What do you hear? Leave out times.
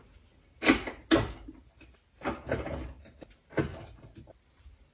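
Spice jars and containers being set down and pushed into place on cupboard shelves: a run of irregular knocks and clinks, with a few longer scraping slides.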